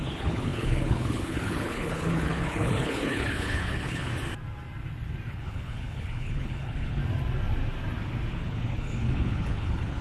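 Busy city street traffic: vehicle engines and tyres running past in a steady rumble. The hiss in the sound drops off abruptly a little under halfway through.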